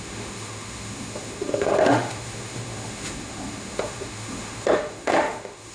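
Steel seal-carving knife cutting into a stone seal: a gritty scraping stroke about two seconds in, then two sharp clicks of the blade on the stone near the end.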